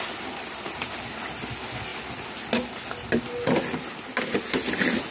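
A cooking spoon knocking and clinking against the pan of semolina about seven times, sharp short strikes with a brief ring, most of them in the second half, over a faint steady hiss.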